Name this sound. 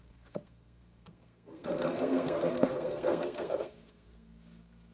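sewing machine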